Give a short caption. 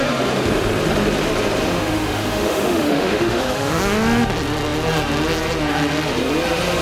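Hyundai i20 WRC rally car's 1.6-litre turbocharged four-cylinder engine revving hard as the car passes close by. Its pitch climbs and drops again and again with gear changes and lifts.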